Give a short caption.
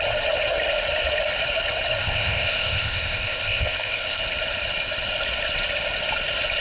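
Underwater ambience heard through a camera's waterproof housing: a steady, muffled wash of water noise.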